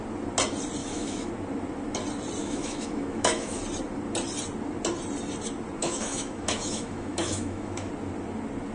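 Steel spoon stirring soaked chia seeds in a stainless steel bowl, scraping and clinking against the bowl at uneven intervals, about eight strokes.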